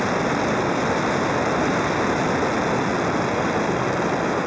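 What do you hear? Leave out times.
Steady rushing airflow noise over the microphone of a camera riding on a model airplane in flight, with no distinct motor or propeller tone.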